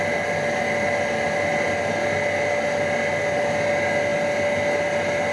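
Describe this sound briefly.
Surface grinder running with a steady whine.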